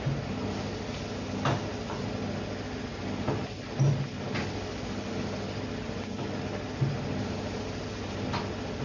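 A steady low mechanical hum runs throughout, with a few short knocks and clunks, the loudest about three and a half seconds in, as a motorcycle tyre is being worked off its spoked rim.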